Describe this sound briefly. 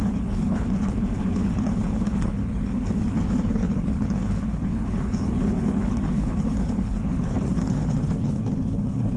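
Steady, loud low rumble of wind buffeting the microphone of a camera on a moving bicycle.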